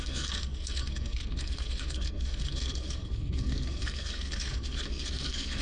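Steady low rumble inside a car's cabin, with faint small clicks and rustles over it.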